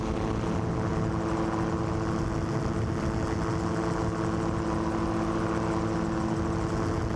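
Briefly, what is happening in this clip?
Gyrocopter's engine and propeller running steadily in level cruise flight, a loud, even drone whose pitch holds constant.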